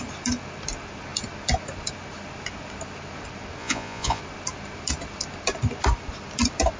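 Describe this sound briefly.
Computer keyboard being typed on: irregular, faint key clicks in short runs with pauses.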